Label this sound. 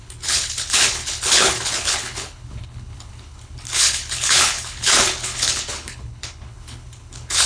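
card pack wrapper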